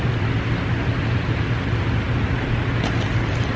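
Steady outdoor background noise: an even hiss with a low hum under it.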